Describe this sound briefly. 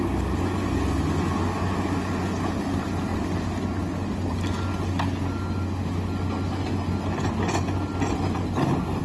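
Diesel engines of a tracked excavator and a Komatsu D85EX bulldozer running steadily under load.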